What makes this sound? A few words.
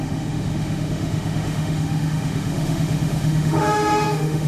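train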